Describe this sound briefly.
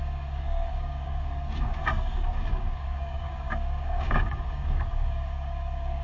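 Excavator's diesel engine running steadily as it digs, heard from inside the cab.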